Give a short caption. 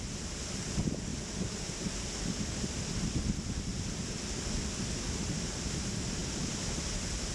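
Wind buffeting the microphone, a heavy fluctuating rumble over a steady rushing hiss.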